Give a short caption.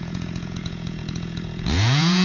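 Two-stroke chainsaw run at full throttle in two long stretches while cutting wood, dropping back toward idle between them.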